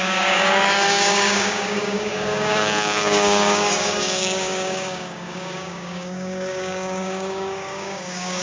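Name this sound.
race car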